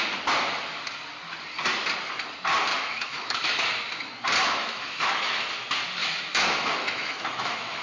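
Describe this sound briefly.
Radio-controlled stock cars racing on a concrete track: a steady din of small motors and tyres, broken by frequent clattering thumps as the cars bash into each other and into the track barrier.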